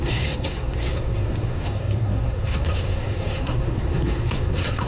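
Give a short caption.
Cardstock and paper being handled and pressed together on a tabletop: scattered light ticks and taps with short rustles, as the layers of a handmade card are lined up.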